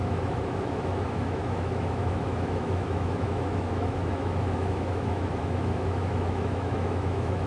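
Steady low hum with a hiss over it, unchanging throughout.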